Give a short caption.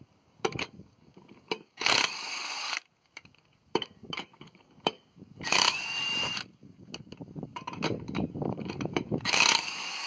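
Harbor Freight Earthquake XT half-inch 20-volt cordless impact wrench, run in reverse on steel-wheel lug nuts torqued to 100 foot-pounds.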